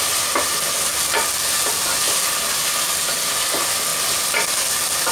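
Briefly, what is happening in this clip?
Green chillies, curry leaves, onions and ginger-garlic paste sizzling in hot oil in a stainless steel pressure cooker while being stirred with a ladle. The ladle gives several sharp clicks against the metal pot. This is the sauté stage, meant to cook off the raw smell of the ginger-garlic paste.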